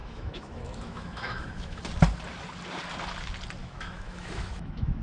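Wind rumbling on the microphone, with a single sharp knock about two seconds in.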